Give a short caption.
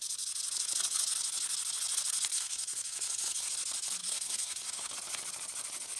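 Pencil shading on paper: steady scratchy rubbing strokes.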